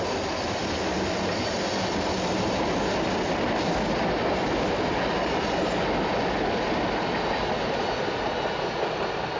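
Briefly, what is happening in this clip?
Freight train of tank cars rolling past, a steady heavy rumble of wheels on rail with clickety-clack over the joints.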